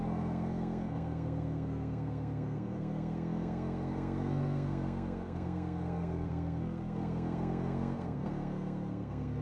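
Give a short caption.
KTM 1290 Super Duke R's V-twin engine, heard from the rider's seat, revving up and dropping back again and again as the bike accelerates and slows through a string of bends.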